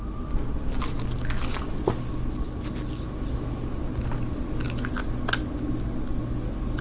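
Shiba Inu biting and crunching a whole dried capelin fish treat: crisp, irregular cracks in short clusters, the loudest group about half a second in and more a few seconds later.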